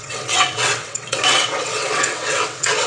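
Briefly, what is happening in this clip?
A steel ladle stirring a thick curry in an aluminium pressure cooker, scraping the bottom and clinking against the pot's sides in a run of short knocks.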